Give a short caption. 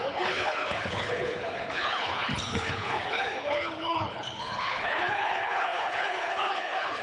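Basketball bouncing on a hardwood gym floor, with several sharp thuds, under constant overlapping shouts and voices of players and spectators in a large echoing gym.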